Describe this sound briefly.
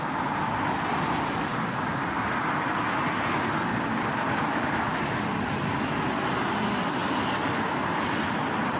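Road traffic noise: a steady wash of vehicles passing on the street.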